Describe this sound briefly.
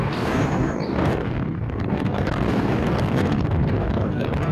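Dune buggy driving along a sandy track: engine and tyre noise mixed with heavy wind buffeting on the microphone.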